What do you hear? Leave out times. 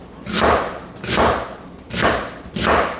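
Chef's knife chopping celery on a bamboo cutting board.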